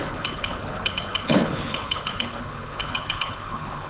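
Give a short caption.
Model train running on metal track: a steady running hum with frequent light metallic clicks and rattles from the wheels on the rails.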